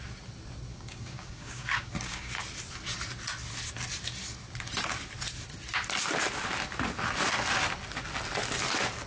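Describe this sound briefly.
Foil pouch of a freeze-dried pasta bolognese ration being handled and torn open.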